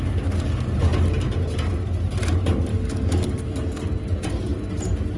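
A WEIMA WL 6 I wood shredder running steadily, its toothed rotor chewing scrap wood. A constant low machine drone carries irregular cracking and splintering as pieces break up.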